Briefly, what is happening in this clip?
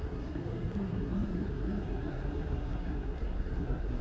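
Downtown street ambience at a busy intersection.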